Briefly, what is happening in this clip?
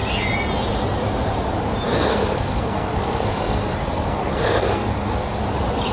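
Outdoor ambience with a steady low rumble and small birds chirping now and then.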